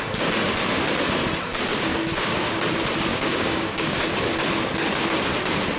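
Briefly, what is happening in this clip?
Three 100-shot salute cakes firing together, a rapid, unbroken barrage of launches and sharp bangs.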